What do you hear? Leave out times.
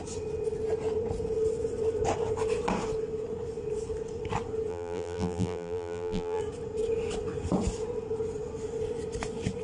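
Plastic dumpling press handled and folded shut over filled dough: hands rubbing on dough and plastic, with scattered sharp clicks.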